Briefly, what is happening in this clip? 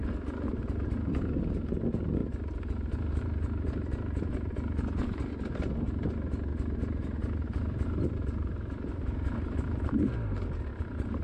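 Dirt bike engine running while being ridden, its engine speed rising and falling.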